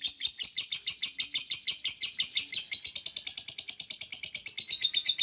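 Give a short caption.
Fischer's lovebird giving a few short chirps.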